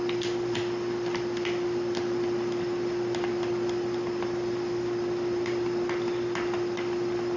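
A screwdriver clicking and tapping as it seats and starts a screw in a chainsaw's plastic handle housing: a sharp click at the start, then irregular light ticks, over a steady hum.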